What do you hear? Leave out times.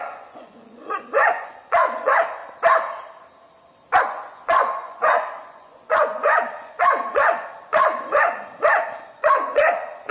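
Hunting dog barking rapidly and over and over at a wild boar, holding it at bay.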